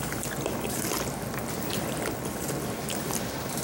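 Metal spoon stirring a wet, chunky stew of meat and olives in a metal pot: faint squelching with scattered light scrapes and clicks against the pot.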